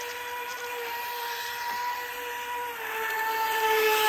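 Electric motor of a Cheerwing RC racing boat whining at a steady high pitch as the boat speeds across the water. About three seconds in, the whine drops slightly in pitch and gets louder as the boat comes close.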